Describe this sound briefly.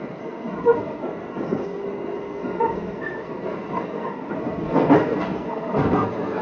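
Interior of an electric commuter train running along the line: a steady rumble of wheels on rail, with faint short squeaks from the wheels.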